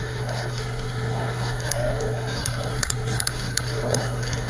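About eight sharp clicks of a computer mouse, several in quick pairs, as it is worked on screen, over a steady electrical hum.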